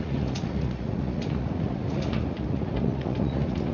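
Wind buffeting the microphone: a steady low rumble, with a few light clicks about a second apart.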